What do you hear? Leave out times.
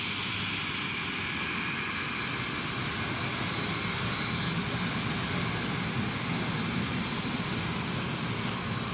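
Steady jet whine and rushing noise from the parked Boeing 737-448.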